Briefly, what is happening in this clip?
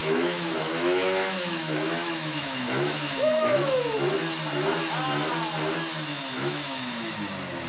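Honda XR100 dirt bike's single-cylinder four-stroke engine, freshly revived after two decades of sitting, being revved in repeated throttle blips.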